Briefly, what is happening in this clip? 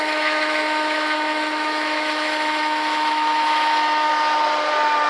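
Pacific National diesel locomotives working hard under load as they haul a heavy steel freight train up a grade, with a steady drone of several held tones.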